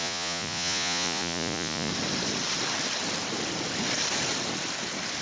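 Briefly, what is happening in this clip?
Small lake waves washing and breaking on a sandy shore, with steady wind buffeting the microphone.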